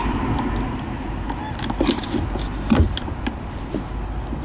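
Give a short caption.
Plastic window-switch housing being pried out of a VW Passat B6 door armrest trim with a screwdriver: a string of sharp plastic clicks and knocks with short squeaky creaks as the clips give.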